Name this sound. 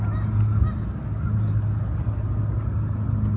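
goose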